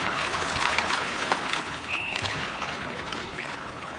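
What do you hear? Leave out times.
Ice hockey practice on the rink: skate blades scraping and carving the ice in a steady hiss, with frequent sharp clacks of sticks hitting pucks and ice.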